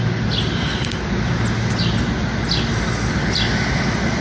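A bird repeating a short, high falling call roughly once a second, over a steady low rumble.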